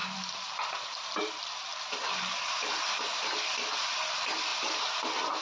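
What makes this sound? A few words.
frying food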